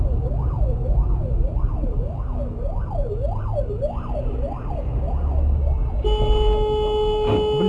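Emergency-vehicle siren in a fast up-and-down yelp, about two sweeps a second, over low vehicle rumble. About six seconds in it gives way to a steady held tone.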